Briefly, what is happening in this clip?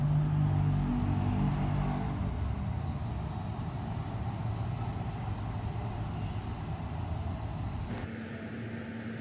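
Outdoor urban background with motor vehicles passing, engine pitch rising and falling. The background noise changes abruptly several times, where the footage is cut.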